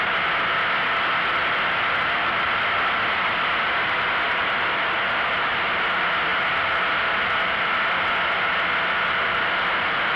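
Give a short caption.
Steady, loud rush of tyre and wind noise from a Toyota GT86 driving at speed, picked up by a camera mounted low on the outside of the car, close to the road surface.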